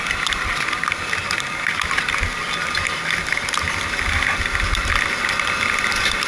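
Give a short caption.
Ski gear in a chairlift line: skis scraping and clacking on packed snow and poles clicking, a scatter of sharp knocks over bursts of low rumble on the camera microphone.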